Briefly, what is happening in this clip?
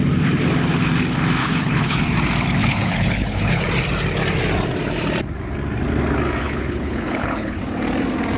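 Light single-engine propeller aircraft flying overhead: a loud, continuous piston-engine and propeller drone, its pitch sliding up and down as the planes manoeuvre and pass.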